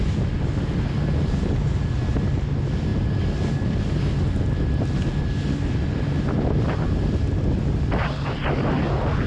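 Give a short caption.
A small fishing boat's engine running steadily under heavy wind buffeting the microphone.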